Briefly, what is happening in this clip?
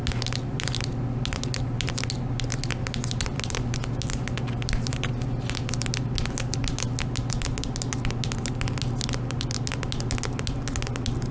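Metal nail-ring tips tapping and scratching on a paper notebook cover close to the microphone.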